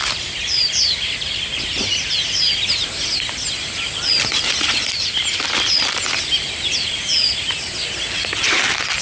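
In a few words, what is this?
rooster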